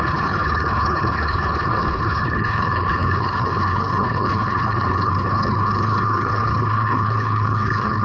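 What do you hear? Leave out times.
Zontes T350's single-cylinder engine running steadily as the motorcycle rides along, heard from the bike-mounted camera.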